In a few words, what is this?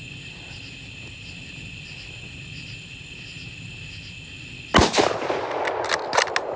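rifle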